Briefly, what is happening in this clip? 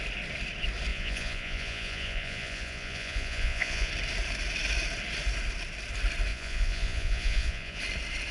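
Dog sled moving along a snow trail: a steady hiss of the runners over snow, with a low rumble of wind on the microphone that swells and fades.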